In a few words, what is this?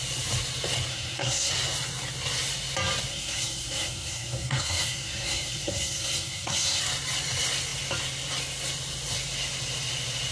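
frying pan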